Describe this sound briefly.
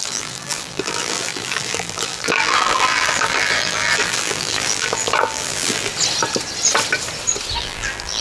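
Raw whole chickens coated in marinade being squeezed and turned by hand in an enamel bowl: irregular wet slaps and squelches of skin on skin.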